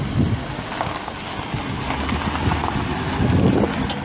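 Ford 4.6-litre V8 engine of a 2007 Crown Victoria Police Interceptor running steadily, with gusts of wind buffeting the microphone.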